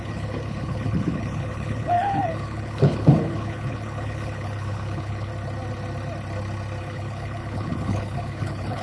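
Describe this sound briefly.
JCB 3DX backhoe loader's diesel engine running steadily as its front bucket tips logs into a tractor trolley.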